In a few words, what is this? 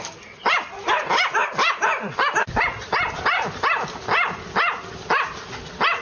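dog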